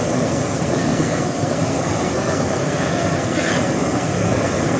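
Steady rush of falling water from the Lower Düden Waterfall, which drops off the sea cliff into the Mediterranean.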